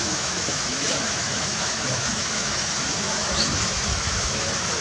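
Steady rush of running water, with a faint murmur of visitors' voices underneath.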